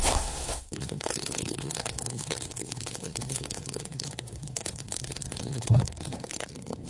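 Shovel digging into leaf-littered forest soil, crunching and cracking, then loose earth shovelled into a hole, with light crackling and a dull thud about five and a half seconds in as a load of dirt lands.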